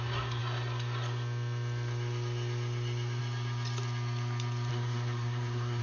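Weston No. 12 electric meat grinder running with a steady hum, grinding meat trimmings through a 7 mm coarse plate.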